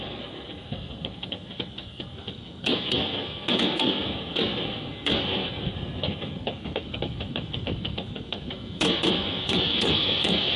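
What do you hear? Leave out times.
Fireworks exploding.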